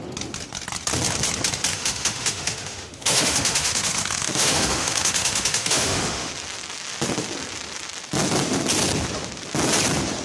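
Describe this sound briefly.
Fireworks fired at close range from the racks.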